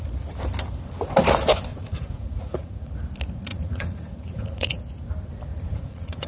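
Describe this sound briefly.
Footsteps crunching through dry leaf litter and twigs, with brush crackling against the walker, in irregular bursts separated by short quiet gaps.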